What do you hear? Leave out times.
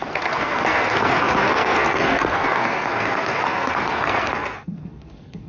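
Audience applauding.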